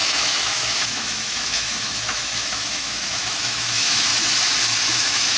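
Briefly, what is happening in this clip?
A wooden spatula stirring garlic in olive oil in a ceramic frying pan: quiet light sizzling with soft taps and scrapes.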